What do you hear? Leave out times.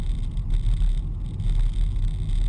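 Steady low rumble of a car driving along a country lane, heard from inside the cabin: engine and tyre-on-road noise at an even cruising speed.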